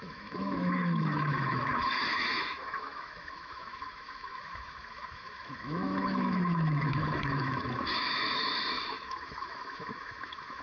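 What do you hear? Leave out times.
Scuba diver breathing through a regulator, recorded close by the diver's own camera.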